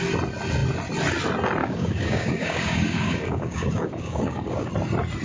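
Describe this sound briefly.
Honda motorcycle engine running loud under way, a rough, rapid exhaust beat that swells and dips.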